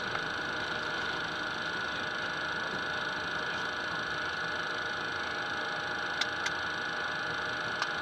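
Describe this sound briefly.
Steady cockpit noise of a Cessna Citation twin-jet on its landing rollout and turning off onto the taxiway: engines running with a constant whine over a rumble. A few sharp clicks sound.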